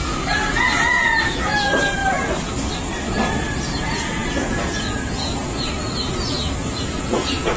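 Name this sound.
rooster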